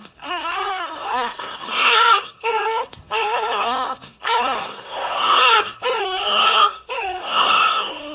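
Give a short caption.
A baby crying.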